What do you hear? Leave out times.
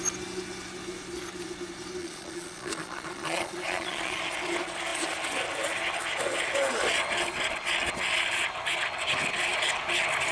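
Countertop electric blenders running.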